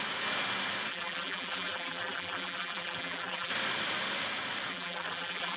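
A steady hiss, with a brief louder rush a little under three and a half seconds in.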